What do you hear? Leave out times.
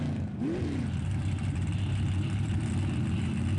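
Mud-racing trucks' engines revving hard through a mud pit.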